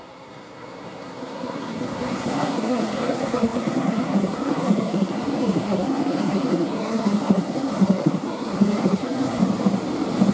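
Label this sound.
freight train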